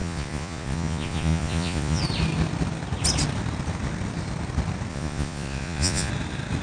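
Outdoor ambience: a steady low rumble of distant traffic, with a few short bird chirps, one of them a quick falling call about one and a half seconds in.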